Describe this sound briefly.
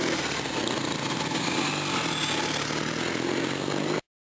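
Several classic motorcycle engines running as riders pull away one after another, with people talking among them.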